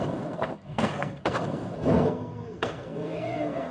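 Skateboard on concrete: several sharp clacks and slaps of the board, with wheels rolling between them. A faint voice calls out in the second half.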